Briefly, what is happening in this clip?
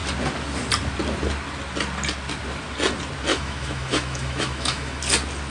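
Close-up sounds of a person eating steamed chicken by hand.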